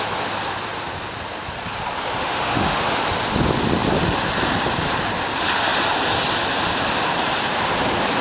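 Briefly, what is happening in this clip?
Lake Ontario waves breaking and washing over concrete slabs and rocks at the shore.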